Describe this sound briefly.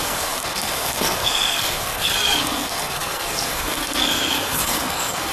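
Birds calling.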